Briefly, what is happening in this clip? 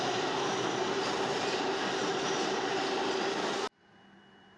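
New York City subway train running past on a far track, a loud steady rumble of wheels on rail with some clickety-clack.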